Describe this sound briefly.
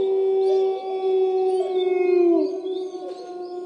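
A wolf howling for the stage wolf: two long, drawn-out howls.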